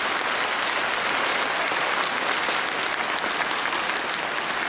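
Audience applauding: a steady mass of hand claps after a children's dance number ends.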